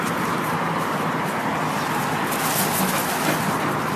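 Steady, low outdoor background noise with faint light rustles and ticks in the second half, as of steps brushing through wet grass.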